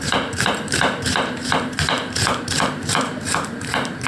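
Kitchen knife slicing a head of cabbage into thin shreds on a wooden cutting board, the blade knocking on the board in an even rhythm of about three cuts a second. The cutting stops near the end.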